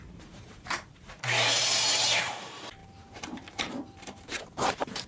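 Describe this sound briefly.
Chisel paring the ends of thin hard-maple kumiko strips in a guide jig: scattered short scraping cuts and light wooden clicks.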